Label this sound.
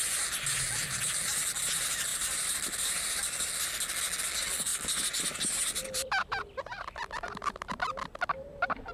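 birds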